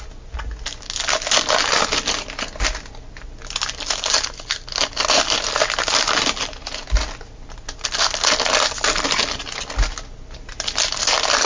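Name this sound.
foil wrapper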